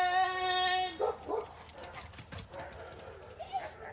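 A long call of the dog's name, "Wilson", drawn out on one steady pitch as a recall, ending about a second in. Then come short scattered dog barks and a brief whine near the end.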